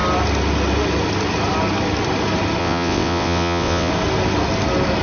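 Motor-driven wood lathe spinning a wooden leg while a hand-held chisel shaves it, a steady rough scraping of the blade on the turning wood.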